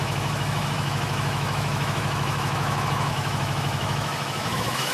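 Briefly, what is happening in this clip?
Motorcycle engine idling steadily while the bike waits at a traffic light.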